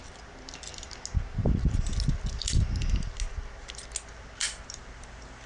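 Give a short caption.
Parts of a Voltes V GX-31V figure being handled and fitted together, making scattered light clicks.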